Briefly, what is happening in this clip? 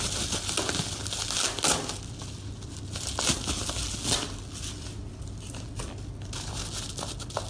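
Parcel packaging crinkling and tearing as it is handled and pulled open by hand, in uneven spells with a few sharp snaps.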